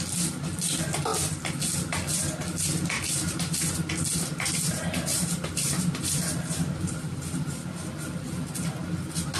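Soft, irregular pats and squishes of mashed potato-and-chicken cutlet mixture being pressed and patted between the palms into a patty, several a second, thinning out toward the end.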